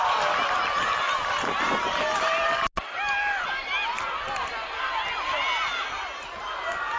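Live field sound of a women's soccer match: many voices of players and spectators calling and shouting over one another. The sound drops out abruptly for a split second about two and a half seconds in, at a cut.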